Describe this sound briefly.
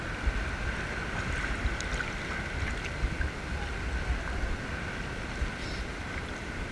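Sea water sloshing and lapping at the surface right around the microphone.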